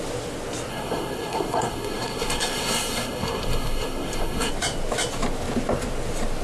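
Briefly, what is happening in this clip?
Small metal screws and hard chassis parts being handled and set down by hand, giving scattered light clicks and taps.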